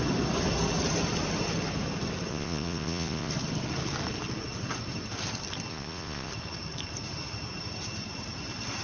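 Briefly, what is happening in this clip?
Steady outdoor background rumble, heaviest in the low range, with a thin steady high whine running above it.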